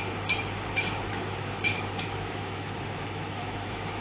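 Spoon scraping chopped onion out of a small glass bowl, clinking against the glass about six times in the first two seconds; after that only a faint steady hum.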